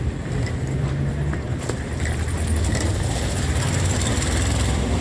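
A steady low hum, with a few light clinks of metal spoons against steel bowls.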